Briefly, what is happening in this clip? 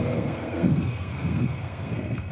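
Beta Xtrainer 300 two-stroke dirt bike engine pulling away hard.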